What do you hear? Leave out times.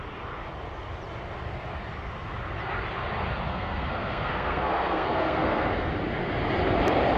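Boeing 787-10 jet airliner on final approach with landing gear down, its engines at low approach thrust.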